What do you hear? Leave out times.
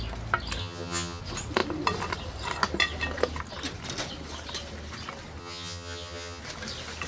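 A German Shepherd dog eating raw meat from a bowl.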